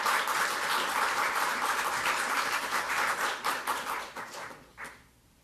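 Audience applauding, many people clapping at once, dying away about four to five seconds in.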